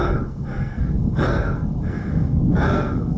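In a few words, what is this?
breathing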